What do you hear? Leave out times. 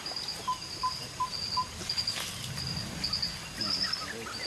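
Tropical forest ambience.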